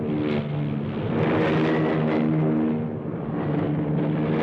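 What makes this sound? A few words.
aircraft engine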